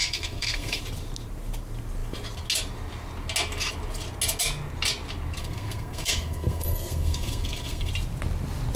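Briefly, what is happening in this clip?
Irregular light metallic clicks and clinks of small bolts, nuts and washers being handled and worked during assembly of a folding workbench.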